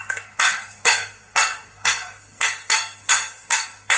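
Wooden spatula scraping mashed roasted eggplant off a ceramic plate into a metal pan, in quick sharp strokes about two a second.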